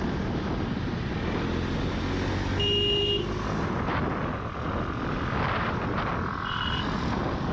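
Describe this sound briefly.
Motorcycle engine running under way while riding, with wind buffeting the microphone.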